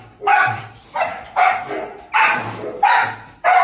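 A dog barking repeatedly at a cat: six short barks, about one every 0.6 s.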